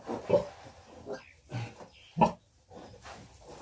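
Pigs in a farrowing pen making several short grunting calls, the loudest about two and a half seconds in.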